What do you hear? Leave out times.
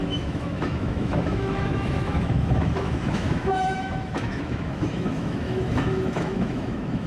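Vintage railway passenger coaches rolling slowly past over points and rail joints: a steady rumble of wheels with clicks and short squeaks and creaks from the wheels and running gear.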